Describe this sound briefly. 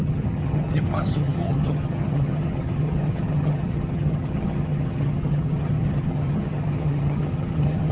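Steady low rumble of a heavy truck's engine and tyres, heard from inside the cab while cruising on a highway.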